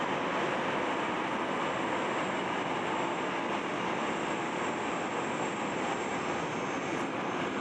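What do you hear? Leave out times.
Electric train running at speed through a tunnel, heard from inside the carriage: a steady, loud rumble and rush of wheels on rail and air.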